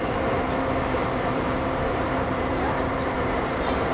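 JR East E235 series 1000 electric train, heard from inside a passenger car while running: a steady rumble of wheels on track, with a steady electric hum from the traction drive that fades in the first seconds.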